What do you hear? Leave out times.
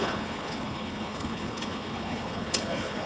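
Sharp clicks and clinks of metal tongs, steel trays and dishware.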